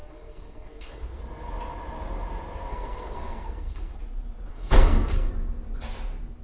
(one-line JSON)
{"title": "essen, VHS, elevator", "date": "2011-06-08 23:15:00", "description": "Driving with the elevator inside the VHS.\nEine Fhart mit dem Aufzug innerhalb der VHS.\nProjekt - Stadtklang//: Hörorte - topographic field recordings and social ambiences", "latitude": "51.45", "longitude": "7.01", "altitude": "84", "timezone": "Europe/Berlin"}